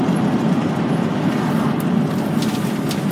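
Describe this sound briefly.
Steady engine and tyre noise heard inside the cab of a VW T5 Transporter van on the move.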